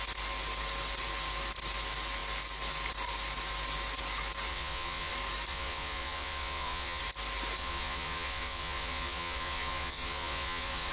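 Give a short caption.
Steady outdoor night ambience with constant hiss.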